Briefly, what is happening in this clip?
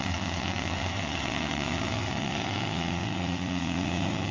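The 2750 hp Corvette's V8 running loud at a steady idle.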